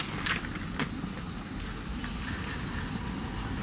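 Skateboard wheels rolling over stone paving with a steady low rumble, and a few sharp clacks of the board in the first second.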